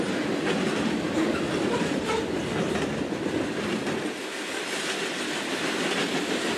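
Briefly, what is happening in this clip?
Train cars rolling past close by with a steady clickety-clack of wheels over rail joints, and a few brief faint wheel squeals.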